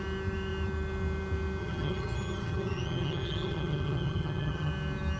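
Hot-air rework station blowing steadily with an electrical hum, heating the underside of a phone circuit board to melt the solder holding a SIM card socket.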